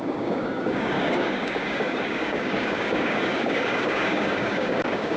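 Passenger train running along the line, a steady rumble of wheels on the rails.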